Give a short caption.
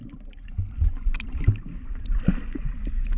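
Underwater sound through a submerged GoPro Hero4 while a swimmer moves below the surface.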